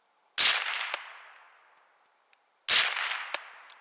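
Two shots from a Gevarm E1 open-bolt semi-automatic .22 Long Rifle rifle, just over two seconds apart, each dying away in an echo over a second or so. A short, sharp click follows each shot about half a second later.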